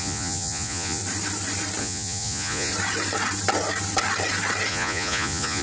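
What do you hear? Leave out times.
A spoon stirring garlic and ginger paste frying in oil in a pan, scraping and clinking against the pan, over a steady hiss and low hum.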